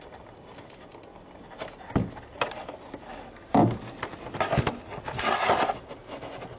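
Hands working a plastic tail-light wiring plug loose on a Fiat Palio: several sharp plastic knocks and clicks from about one and a half seconds in, then about a second of rustling and scraping.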